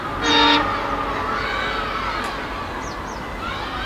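A single short locomotive horn toot, about half a second long, close to the start: the air horn of an EMD WDP4 diesel locomotive. Faint bird calls continue around it.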